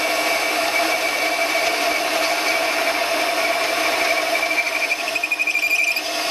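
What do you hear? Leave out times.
Small benchtop metal lathe running steadily with a constant whine while a boring tool cuts into a brass fitting.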